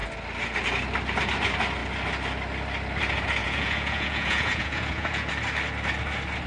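Massey Ferguson tractor engine running steadily under load as its rotavator tills dry soil, with a constant gritty rushing from the spinning blades churning the earth.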